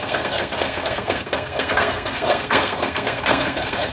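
Metal spoon stirring and scraping in an aluminium pot as curd fries in hot spiced oil: irregular scrapes and clicks against the pot, with a sharper click near the end.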